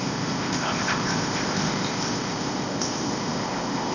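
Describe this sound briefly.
Two dogs play-fighting on a concrete floor: a quick, irregular patter of claws clicking and scrabbling on the concrete.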